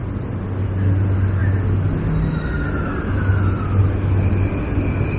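Street traffic with an emergency-vehicle siren sounding in the distance: a falling tone about midway, then a higher held tone coming in near the end.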